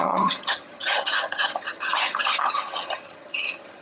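Hands handling small metal-and-plastic iPhone lens attachments: scattered clicks, light clinks and rubbing as the lens parts are turned over and picked up.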